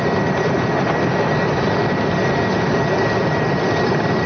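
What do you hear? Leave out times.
Electric scooter riding along under a steady rush of wind and road noise.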